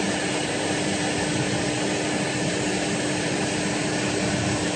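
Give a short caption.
A parked Fokker 100 airliner's turbine running steadily, an even hiss with a constant low hum that does not change.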